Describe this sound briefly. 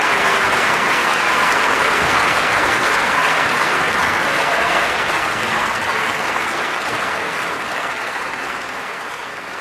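Large concert-hall audience applauding.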